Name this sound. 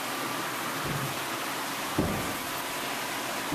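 running water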